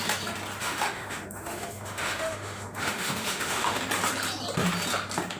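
Thin plastic bag crinkling and rustling as fingers work at the tight tie around its knotted neck, with a sharp click about four and a half seconds in. A steady low hum runs underneath.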